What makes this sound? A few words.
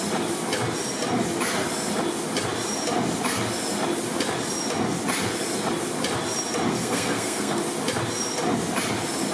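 gas engine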